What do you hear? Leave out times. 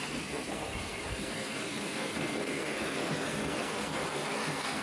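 Hose-fed dog grooming dryer blowing a steady rush of air over a wet puppy's coat, the hiss swelling and easing as the nozzle is moved.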